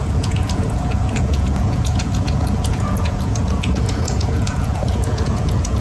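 British Shorthair kitten licking vitamin paste from a tube nozzle: an irregular run of small wet tongue clicks.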